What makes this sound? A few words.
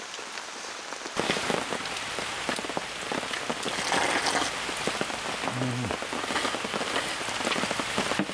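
rain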